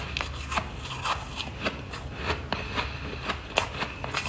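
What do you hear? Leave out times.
A person chewing hard, powdery chunks of freezer frost: a continuous run of irregular, sharp crunches between the teeth.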